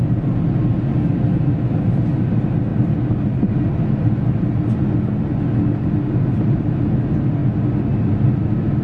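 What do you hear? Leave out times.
Steady cabin rumble of an Airbus A350 on final approach: airflow over the airframe together with its Rolls-Royce Trent XWB engines running at approach power, heard from a window seat.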